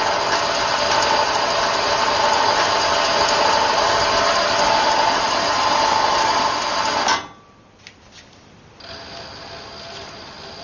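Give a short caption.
A few light clicks.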